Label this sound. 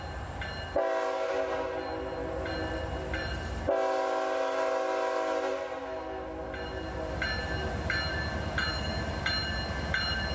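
train horn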